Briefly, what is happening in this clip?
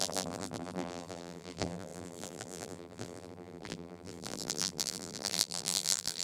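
Foil wrappers of Panini Prizm basketball card packs being torn open and crinkled by hand, with cards slid against each other.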